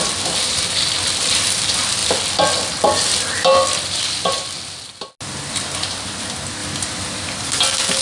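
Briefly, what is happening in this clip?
Chopped chillies, garlic, shallots and sliced beef meatballs sizzling in hot oil in an aluminium wok, with a metal spatula scraping and clicking against the pan as they are stirred.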